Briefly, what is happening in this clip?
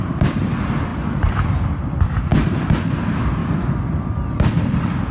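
Aerial fireworks shells bursting.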